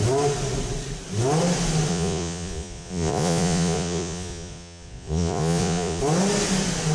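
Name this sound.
car exhaust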